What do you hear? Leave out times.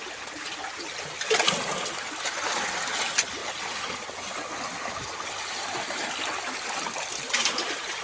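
Small sea waves lapping and washing over a rocky shoreline, splashing and trickling back between the rocks.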